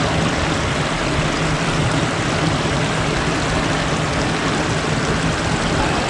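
Steady rush of flowing river water, an even hiss with a low hum underneath.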